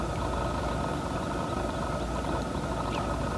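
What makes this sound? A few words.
mechanical hum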